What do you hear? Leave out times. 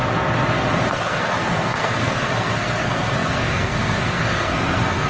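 Mori Seiki NH4000-DCG horizontal machining center running with a steady mechanical hum.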